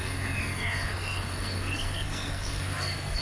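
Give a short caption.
Songbirds chirping in a quick run of short, sliding whistled notes over a steady low rumble.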